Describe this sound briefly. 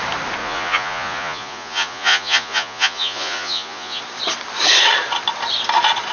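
Hands handling small parts while fitting a lawnmower's replacement fuel tank and its mounting spacer on a bolt: a run of light clicks and taps.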